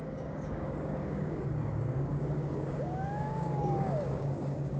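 Jet ski engines running at speed, a steady low drone that drops slightly in pitch a little under two seconds in. A smooth whine rises and falls for about a second as another jet ski passes close, about three seconds in.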